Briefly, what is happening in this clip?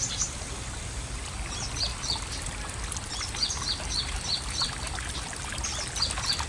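Birds chirping in repeated short series of high calls, over a low steady rumble.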